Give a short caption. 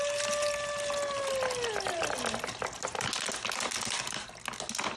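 Water poured from two plastic water bottles into a plastic bowl, a steady splashing pour that turns into rapid irregular glugging as the upturned bottles empty.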